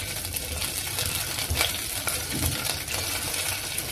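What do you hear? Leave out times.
A tempering of mustard seeds, split dals, peanuts, curry leaves and green chillies sizzling and crackling in hot oil in a stainless steel pot, stirred with a silicone spatula.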